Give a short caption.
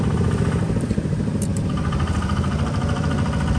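Busy street noise.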